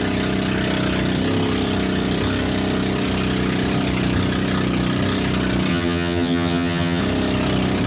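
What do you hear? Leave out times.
Engine of a motorized outrigger fishing boat running under way, loud and steady with a strong hum.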